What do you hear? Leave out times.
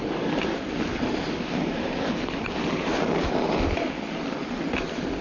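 Mountain bike riding over packed snow on studded Schwalbe Ice Spike tyres: a steady rushing of tyres and wind on the microphone, with irregular sharp clicks and knocks.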